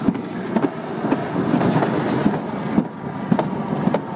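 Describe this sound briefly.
Alpine slide sled running fast down its track: a steady rumble and rattle with many small knocks.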